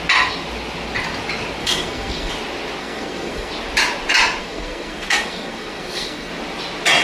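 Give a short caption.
Plates and eating utensils clinking and tapping as two people eat, about eight separate sharp clinks at irregular intervals, the first with a dull thump.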